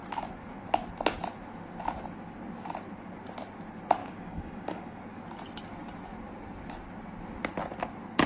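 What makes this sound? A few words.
clay crunching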